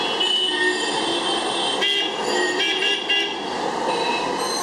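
Busy street traffic with several short vehicle horn honks, a quick run of them about two to three and a half seconds in, over a steady din of traffic noise.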